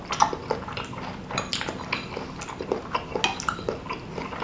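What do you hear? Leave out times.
Close-miked eating sounds of a person chewing bakso meatballs in spicy chilli broth: wet mouth smacks and clicks throughout.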